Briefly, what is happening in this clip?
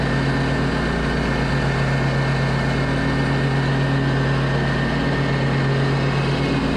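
Exmark stand-on commercial mower's engine running steadily while mowing grass, heard close up with a strong, even low hum.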